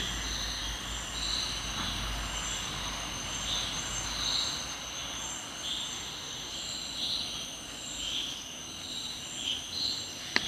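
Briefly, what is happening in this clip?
Insects chirping and trilling steadily in the background, high-pitched and continuous.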